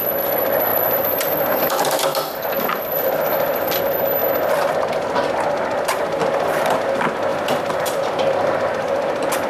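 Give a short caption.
Coconuts being cut and trimmed: irregular sharp knocks and scraping strokes over a steady hum.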